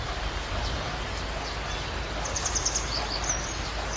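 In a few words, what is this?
lion eating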